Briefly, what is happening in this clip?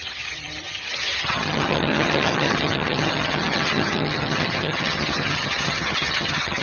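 Hot oil sizzling in a wok with onion, garlic and chili.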